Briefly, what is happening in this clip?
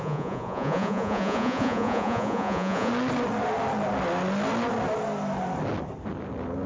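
Supercharged HKS GT86's flat-four engine revving up and down as the car drifts.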